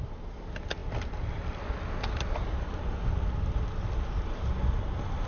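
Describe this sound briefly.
Wind rushing over the microphone and tyres rolling on wet asphalt as a road bike gathers speed downhill.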